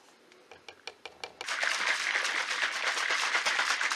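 A few light clicks and knocks, then, less than two seconds in, a shaker bottle shaken hard by hand, its liquid sloshing and rattling in rapid strokes as pre-workout powder is mixed into water.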